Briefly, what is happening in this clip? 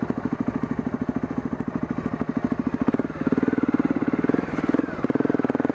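Dirt bike engine running at low speed up a rocky gravel trail, with frequent knocks and rattles as the bike rides over stones.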